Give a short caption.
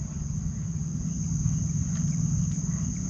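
Steady high-pitched insect drone, like crickets, over a low steady hum.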